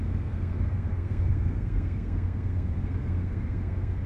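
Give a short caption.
Steady road and engine noise inside a moving car's cabin: an even low rumble with tyre hiss, without a break.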